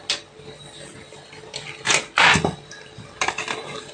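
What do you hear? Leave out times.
Hands handling a small item and packaging on a table.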